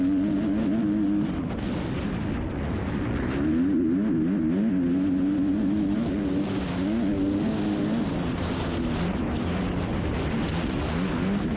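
Kawasaki off-road race bike's engine at racing speed, its pitch climbing and dropping again and again as the rider works the throttle through the gears. A constant rushing noise of wind and dirt runs underneath.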